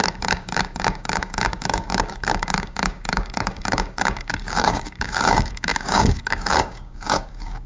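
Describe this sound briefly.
Long fingernails fast scratching and tapping on a crocodile-embossed leather box, in quick runs of strokes.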